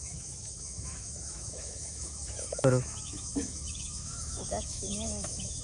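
Steady high-pitched chorus of crickets and other insects, with a few short faint calls in the middle.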